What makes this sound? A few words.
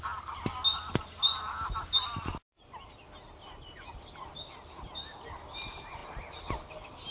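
goose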